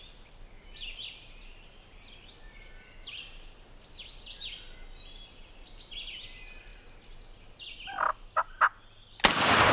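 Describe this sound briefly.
Eastern wild turkeys calling, with many short bird calls throughout.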